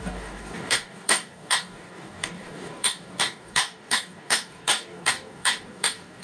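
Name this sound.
hammer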